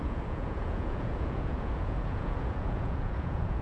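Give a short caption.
Car driving.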